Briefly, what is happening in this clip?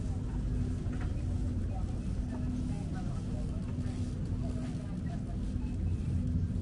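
Supermarket ambience: a steady low hum from refrigerated display cases and store ventilation.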